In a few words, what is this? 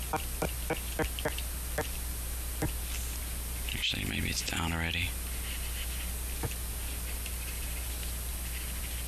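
computer clicks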